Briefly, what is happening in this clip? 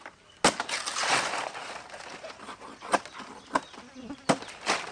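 A machete chopping and slicing a green palm-leaf stalk.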